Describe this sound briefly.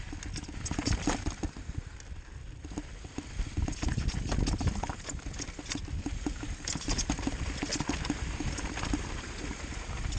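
Mountain bike descending a rocky gravel trail: tyres crunching over stones, with the frame, chain and components rattling in many quick, irregular knocks over a steady low rumble.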